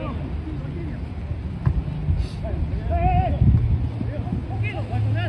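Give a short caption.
Players' voices calling out across an outdoor soccer pitch, short shouts scattered through, over a steady low rumble. A few sharp single knocks.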